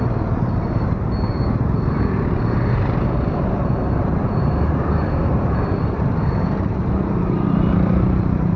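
TVS scooter riding through motorbike traffic: a steady, loud rush of wind and road noise mixed with the scooter's engine and passing motorbikes. A faint high beep repeats about twice a second for most of the time.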